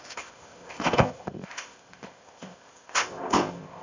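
Handling noise from a handheld camera being carried about: a couple of dull thumps about a second in and a sharper knock a little after three seconds.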